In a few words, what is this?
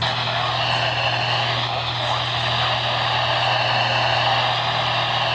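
radio static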